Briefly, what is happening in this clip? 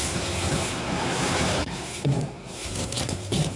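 Damp sand-cement mortar being dropped and scraped along a long metal-railed form on a work table: rubbing and scraping with a few sharp knocks, over a low hum that comes and goes.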